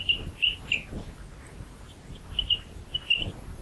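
Marker pen squeaking faintly on a whiteboard as words are written: a series of short, high chirps, four in the first second and a few more later on.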